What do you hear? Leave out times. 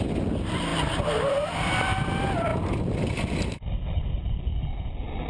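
Nissan 350Z drift car's swapped VK56 5.6-litre V8 engine revving up and down under heavy, steady rushing noise, heard from a camera mounted on the car's side.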